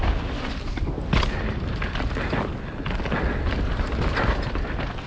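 Mountain bike riding fast down a dirt trail, heard from a camera on the rider: steady wind rumble on the microphone, tyres on dirt and the bike rattling in sharp knocks, the loudest about a second in.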